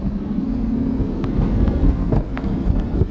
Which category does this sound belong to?
Sound effects > Natural elements and explosions